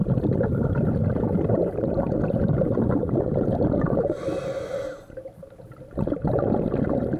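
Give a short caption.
Scuba diver breathing through a regulator underwater.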